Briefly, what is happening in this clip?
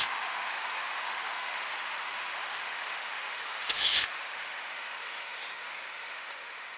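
Steady applause.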